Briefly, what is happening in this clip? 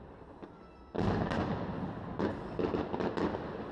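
Fireworks display: aerial shells bursting in a long, irregular run of sharp bangs over a steady crackle.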